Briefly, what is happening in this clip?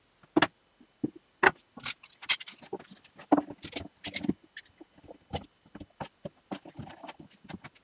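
Spruce boards being handled and fitted together on a workbench.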